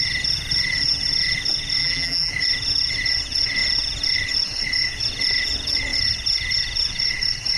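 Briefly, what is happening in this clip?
Night chorus of crickets and other insects, several calling at once at different pitches.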